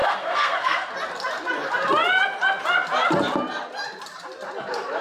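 Audience laughing at a joke, many voices overlapping in short bursts of laughter that ease off somewhat over the last second or so.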